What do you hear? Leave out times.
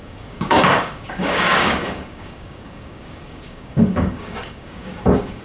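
Irregular wooden knocks and clatter with a few short scrapes, wood being handled. About a dozen separate knocks.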